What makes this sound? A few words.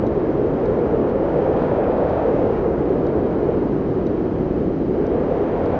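wind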